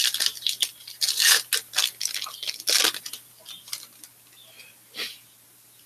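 A hockey card pack's plastic wrapper being torn open and crinkled, in a quick run of crackling rips with the loudest about two and a half seconds in, then a few light rustles.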